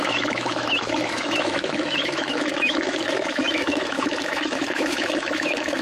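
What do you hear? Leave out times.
Steady splashing and pouring of water in a shallow pool where ducks are bathing.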